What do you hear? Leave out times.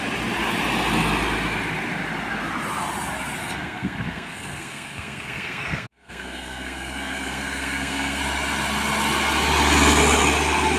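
Trucks and motorcycles driving past close by on a highway: several pass-bys swell and fade.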